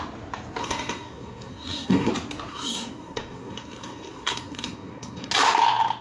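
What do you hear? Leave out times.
Plastic toy kitchen pieces clicking and clattering as they are picked up and handled: toy fruit, vegetables and a toy knife.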